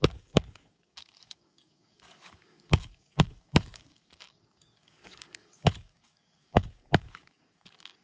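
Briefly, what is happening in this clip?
AJC Mag Hatchet, a magnetic roofing hatchet, driving roofing nails through asphalt shingles. The blows come in groups.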